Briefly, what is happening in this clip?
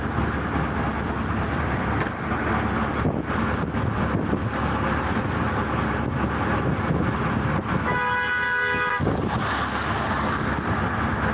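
Steady engine and road noise of an auto-rickshaw, heard from inside while it drives at speed, with wind rushing past.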